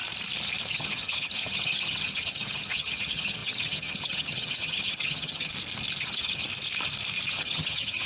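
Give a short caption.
Tilapia pieces frying in hot oil in a large iron wok: a loud, steady sizzle with a couple of sharp clicks.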